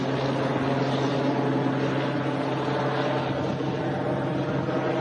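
Steady drone of a running engine, an even low hum.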